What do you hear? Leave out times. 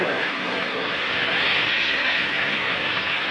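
Dental air syringe blowing a steady hiss of compressed air onto a child's tooth to dry it so the tooth can be seen.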